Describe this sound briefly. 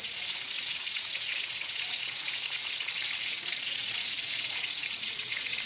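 Whole fish frying in hot oil in a stainless steel pot: a steady sizzle full of fine crackles.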